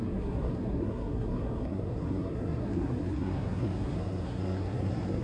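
Steady, loud engine and propeller noise heard inside the cabin of a small skydiving jump plane: a constant low hum under an even rushing noise.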